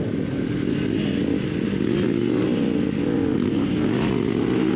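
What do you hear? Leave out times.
Motorcycle engine running while riding, its pitch rising and falling repeatedly with the throttle.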